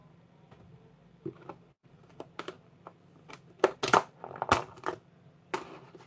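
Rigid clear plastic tubs being handled and opened: a string of sharp plastic clicks and taps, thickest about three to five seconds in.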